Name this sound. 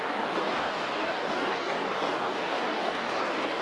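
river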